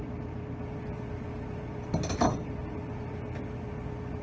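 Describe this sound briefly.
A steady hum under hand-tool work on the connecting rod of an Allis-Chalmers WD45 engine, as its number one rod bearing cap is taken off.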